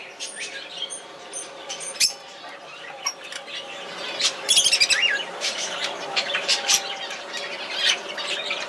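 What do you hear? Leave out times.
A flock of small parrots, lovebirds and budgerigars, chattering with a constant run of short, shrill chirps and squawks.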